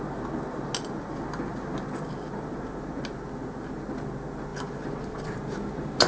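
Low steady room hum with a few light clicks, the sharpest about six seconds in: small contact sounds of a soldering iron tip and a hand on a circuit board during desoldering.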